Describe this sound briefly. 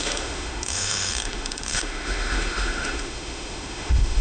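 Carp fishing reel clicking and ratcheting while a hooked fish is played on the rod.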